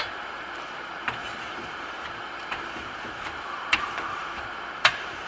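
Metal trowel burnishing a coat of Grasello Venetian plaster: a steady scraping hiss of the blade drawn over the drying plaster, with about five sharp clicks roughly a second apart as the blade edge taps the board.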